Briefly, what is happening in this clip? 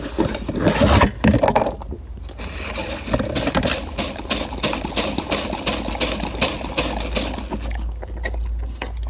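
Dog lapping a drink out of a fountain-drink cup.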